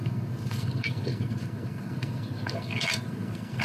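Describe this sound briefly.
Tableware being handled: five or so short knocks and clinks of a metal spoon and steel tumbler against cups on a wooden table, over a steady low hum.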